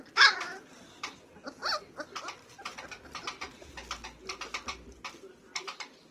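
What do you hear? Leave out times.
A litter of young puppies at play, giving short high yips and squeals on and off.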